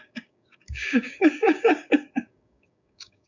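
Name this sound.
laughter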